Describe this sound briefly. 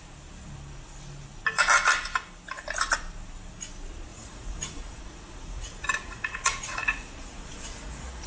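An AA battery being fitted into a quartz clock's plastic battery compartment and the cover snapped shut: a series of sharp plastic clicks and rattles.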